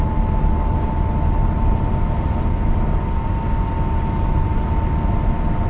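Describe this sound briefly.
Car driving on a highway, heard from inside the cabin: steady low engine and tyre rumble over road noise.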